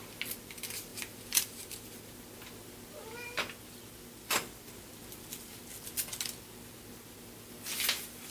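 Scattered sharp taps and scrapes as a cat paws and noses at a strip of masking tape on an electric coil stovetop, over a low steady hum. One short, faint meow comes about three seconds in.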